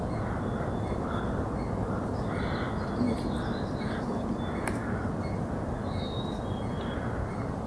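Steady outdoor background hiss with faint, scattered bird calls, and a single sharp click about four and a half seconds in.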